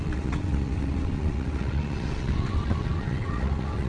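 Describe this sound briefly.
Steady low rumble inside the cabin of an Airbus A321 parked at the gate: the aircraft's air system running.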